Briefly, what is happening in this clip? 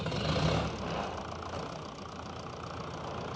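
Massey Ferguson tractor's Perkins diesel engine being started.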